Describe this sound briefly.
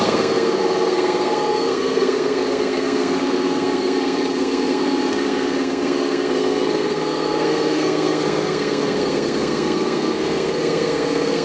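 A Pontiac 400 V8 with a flat-tappet camshaft, running steadily at idle on an engine run stand.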